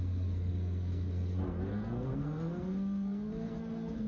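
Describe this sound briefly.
Rally car engine running hard: a steady engine note.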